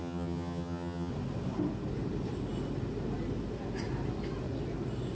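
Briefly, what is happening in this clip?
Busy restaurant ambience: a steady rumble with indistinct chatter and an occasional sharp clink of tableware.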